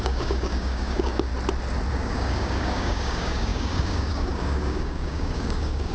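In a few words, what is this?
wind noise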